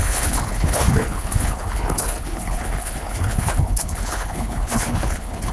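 Wind buffeting the microphone, a fluctuating low rumble, with indistinct voices in the background.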